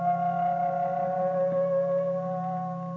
Hynningen - Hynningen - by Werner Nekes, Soundtrack Anthony Moore 1973
Fragment aus dem Soundtrack von Hynningen, 1973, einem Film von Werner Nekes, Musik von Anthony Moore.
Hynningen ist Teil von Diwan, fünf eigenständigen Filmen über Landschaft, einsame Häuser und ihre Bewohner.
Aus einer E-mail von W.Nekes:
"Also Hynningen ist der Name des
Hauses (alte Schreibweise Honungstakan = Honigdach übersetzt). Viele
allein liegende Häuser und Gehöfte tragen einen eigenen Namen, in der
Nähe sind mehrere Häuser zusammengefaßt unter dem Namen Tegen. Tegen
wird unter Sillerud erkannt und insgesamt gehört es postalisch zur
Gemeinde 67200 Årjäng, nah der Norwegischen Grenze auf der Höhe Karlstad-Oslo. beste Grüße Werner"